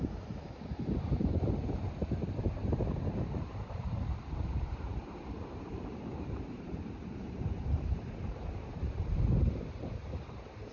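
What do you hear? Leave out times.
Wind buffeting the microphone.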